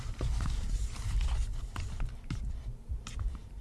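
Wooden chopsticks stirring cheese powder into sticky instant tteokbokki rice cakes in a paper cup, with irregular soft clicks and taps as the sticks knock against the cup.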